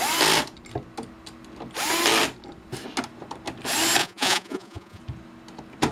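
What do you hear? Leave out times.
Cordless power screwdriver driving in the case screws of a test instrument.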